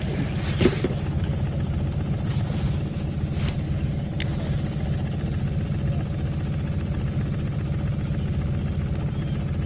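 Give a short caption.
Boat motor idling steadily with a low, even hum.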